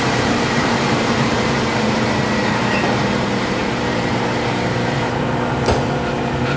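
Hardinge HLV-H toolroom lathe running with its chuck on: a steady hum of motor and spindle drive with several held tones, as the variable-speed drive is turned down to slow speed and the higher hiss fades near the end. A single sharp click about five and a half seconds in.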